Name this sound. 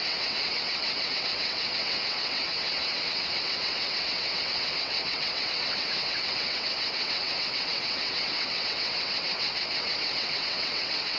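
cricket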